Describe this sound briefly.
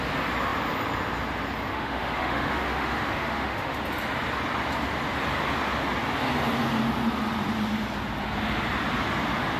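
Steady road traffic on a multi-lane avenue: cars and vans passing continuously, with one vehicle's engine briefly louder late on.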